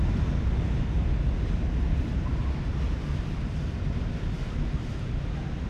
Hohenzollernbrücke, Köln Deutz - bridge underpass, trains passing
Köln Deutz, under Hohenzollerbrücke, train bridge, drone of various passing-by trains
(Sony PCM D50, Primo EM172)